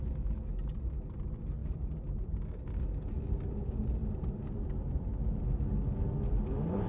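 Aston Martin DB9's 5.9-litre V12 running as the car drives along, with a steady low rumble of engine and road noise. Near the end the engine note climbs as the car accelerates.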